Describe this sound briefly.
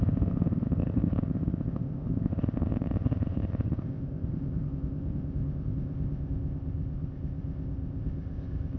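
Triumph Scrambler 1200 XC's parallel-twin engine running under way in city traffic.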